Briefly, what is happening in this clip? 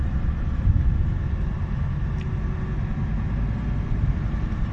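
Heavy truck's diesel engine running steadily while driving, heard from inside the cab as a constant low drone, with a few faint clicks.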